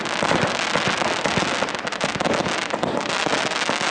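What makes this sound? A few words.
fireworks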